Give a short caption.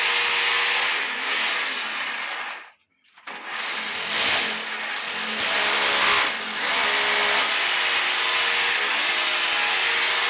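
Electric hammer drill boring into a ceramic-tiled wall, running in long bursts.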